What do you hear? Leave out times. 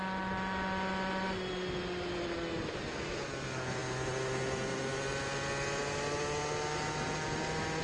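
Kid kart engine at racing speed, heard from onboard, its pitch rising and falling with the throttle.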